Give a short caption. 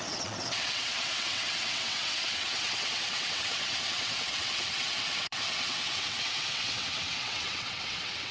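Military helicopter's turbine engines running, a loud steady rushing whine, with a few abrupt brief dropouts where the shots are cut.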